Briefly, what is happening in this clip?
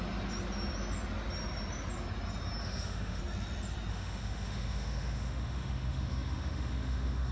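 Trinity Railway Express commuter train running at a station platform: a steady low diesel engine rumble with rail noise.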